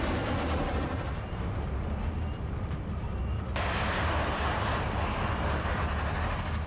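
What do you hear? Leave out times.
Rocket of a MICLIC mine-clearing line charge rushing away after launch.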